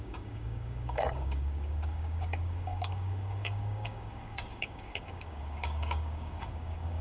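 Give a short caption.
Adjustable steel wrench clicking and clinking against the hex nuts and washers of wedge anchors as it is reset on the nut again and again, in irregular sharp ticks, while the nuts are turned down until the anchors lock in the concrete.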